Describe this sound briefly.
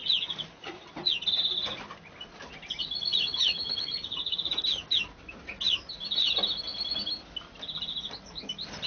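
Caged canaries and finches singing continuously: a dense chorus of chirps and rolling trills of rapidly repeated notes, with a few sharp clicks here and there.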